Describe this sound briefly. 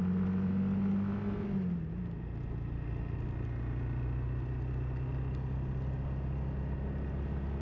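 Motorcycle engine running while the bike is ridden, heard from on board. The engine note is steady, with a few abrupt shifts.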